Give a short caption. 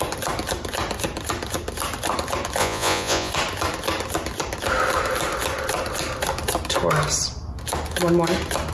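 A deck of round oracle cards being shuffled by hand.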